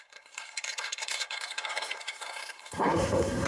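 Steel parts clinking and rattling as the axle and rear tongue of a leaf-vacuum trailer are worked into the wheel support, then a louder metal clunk about two and a half seconds in and another shortly after.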